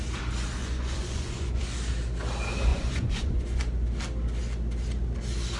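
Repeated hand-rubbing strokes over the painted wooden surface of a cabinet, an irregular back-and-forth scrubbing that comes quicker about halfway through.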